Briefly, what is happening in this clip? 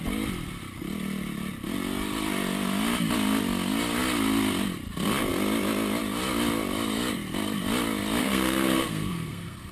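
Honda CRF250R's single-cylinder four-stroke engine revving up and falling back again and again as the dirt bike is ridden hard along a twisting dirt trail.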